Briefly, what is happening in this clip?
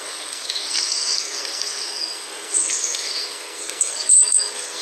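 Birdsong from several birds.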